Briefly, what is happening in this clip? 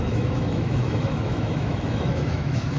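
Steady low hum and rumble of running machinery, with no distinct strikes or changes.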